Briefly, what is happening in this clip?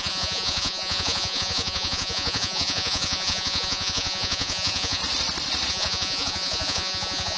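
Homemade belt-driven circular sawmill ripping a long coconut-wood beam.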